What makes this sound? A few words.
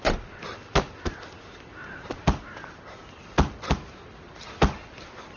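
knocks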